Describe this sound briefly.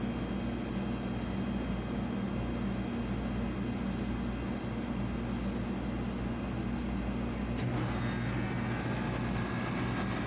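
Steady low mechanical hum made of several low tones.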